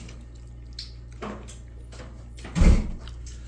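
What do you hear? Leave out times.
Scattered light clinks of metal chopsticks and tableware against dishes during a meal.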